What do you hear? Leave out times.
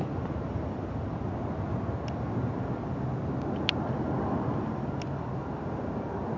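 Boeing 787-9 airliner on final approach with its landing gear down, its engines heard as a steady distant rumbling roar. A handful of sharp clicks sound over it.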